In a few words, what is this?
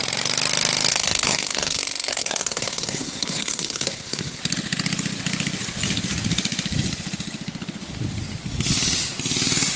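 go-kart engine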